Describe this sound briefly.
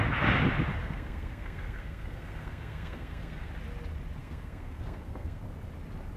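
Wind buffeting a phone microphone.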